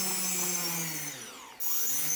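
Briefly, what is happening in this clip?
Brushless motors of an F450 quadcopter spinning without propellers, a steady electric whine.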